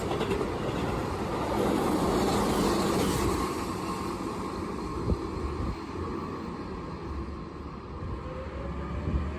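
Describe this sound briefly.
Keihan 8000 series electric train passing through a station at speed.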